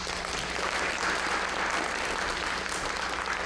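Audience applauding, many hands clapping at once, starting suddenly at the end of a talk.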